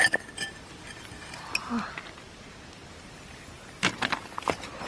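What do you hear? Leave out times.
Hard objects knocking and clinking together.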